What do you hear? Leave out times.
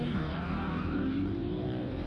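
Dirt bike engine heard from on board while riding a motocross track, its pitch rising and falling as the rider revs through the throttle, with other dirt bikes running close by.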